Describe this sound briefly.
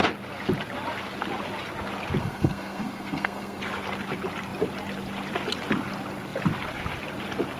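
Outdoor ambience on the water: wind on the microphone and water noise, with faint, indistinct voices.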